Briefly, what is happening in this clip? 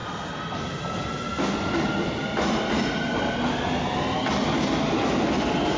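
Keio Line electric train pulling away.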